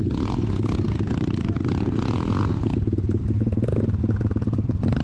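Pit bike single-cylinder four-stroke engine running steadily at low revs, with a fast pulsing throb, as other pit bikes ride around it.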